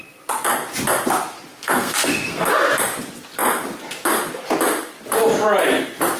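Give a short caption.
Table tennis rally on a Cornilleau 740 table: the ball clicks back and forth off the bats and the table top in a quick, even rhythm.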